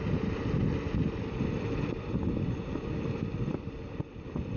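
BMX bike coasting fast downhill on asphalt: tyre rumble and wind buffeting the microphone, with a faint steady hum and a few sharp rattling clicks from the bike.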